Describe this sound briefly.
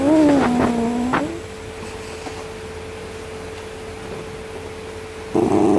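Small white long-haired dog grumbling.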